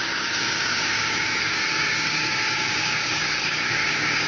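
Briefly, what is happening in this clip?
Go-kart engine running hard at racing speed, heard from a camera mounted on the kart, under a steady rushing noise.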